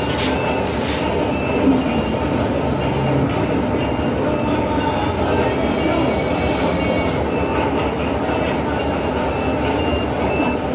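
Wireless bicycle turn signal set beeping in time with its flashing amber arrow: short, evenly spaced high beeps, a little faster than one a second. There is one brief knock about one and a half seconds in.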